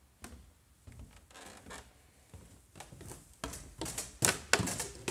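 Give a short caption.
Footsteps and rustling handling noise as someone walks with a phone indoors.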